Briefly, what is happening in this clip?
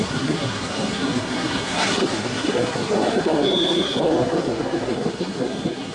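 Road and engine noise heard from inside a moving vehicle, with several short vehicle horn toots sounding through the traffic.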